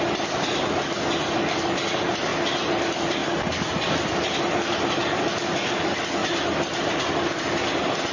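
Toy concrete mixer's small electric motor running steadily with a constant hum, the turning drum rattling with the wet cement mix inside.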